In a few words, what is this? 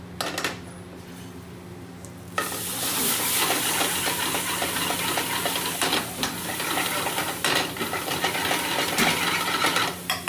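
frying pan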